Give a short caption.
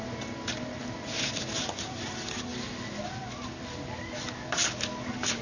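A tarot deck being shuffled off-camera: faint bursts of rapid card flicking, several separate rounds with short pauses between them.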